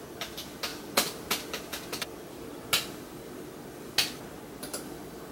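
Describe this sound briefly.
Typing on an Apple Magic Keyboard.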